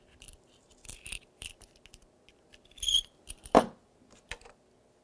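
Light metal-on-brass scraping and small clicks of a hand chamfer and deburring tool working the mouth of a .308 Winchester brass case. About three seconds in come a sharp metallic clink and then a knock as a tool is handled and set down, and the rest is quiet.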